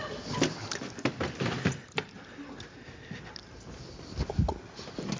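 Irregular knocks, clicks and low thumps of props and clothing being handled and dropped on a theatre stage, with a few voice sounds mixed in.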